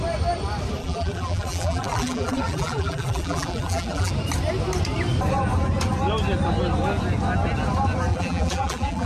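Busy street-stall ambience: people talking in the background over a steady low rumble of street traffic, with a few sharp clinks of china plates and metal spoons being handled.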